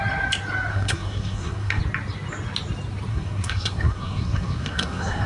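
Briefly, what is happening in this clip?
Close-up eating sounds: irregular sharp clicks of wooden chopsticks against a plate, and chewing. Chickens call in the background, a rooster crowing among them, with a few short calls spread through.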